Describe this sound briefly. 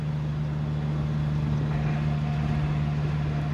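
Car cabin noise while driving at speed on a highway: a steady low engine drone over tyre and road noise.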